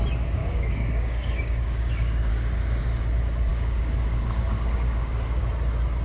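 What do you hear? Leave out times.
Diesel locomotive of an approaching Long Island Rail Road train, a steady low rumble in the distance.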